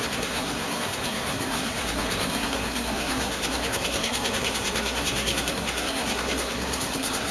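The rubber eraser nub of a Pilot FriXion pen rubbed quickly back and forth on paper, a steady rapid scratching that erases the heat-sensitive gel ink without tearing the paper.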